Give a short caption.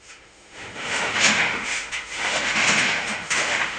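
Plastic-insulated electrical wire rustling and rubbing as it is handled and pulled by hand, with many small clicks.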